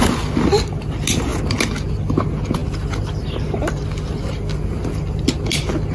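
Bushbuck Destroyer hunting pack being handled: faint rustling of its fabric and straps, with three sharp clicks, the loudest near the end.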